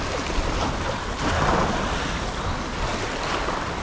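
Surf washing against the jetty rocks, surging louder about one and a half seconds in, with wind buffeting the microphone.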